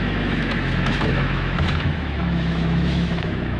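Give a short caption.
Toyota Land Cruiser LJ73's diesel engine running steadily as it creeps along a rough dirt track.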